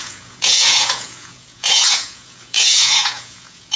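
Metal spatula scraping and turning fried rice in an iron wok: four sweeping strokes about a second apart, each starting sharply and trailing off.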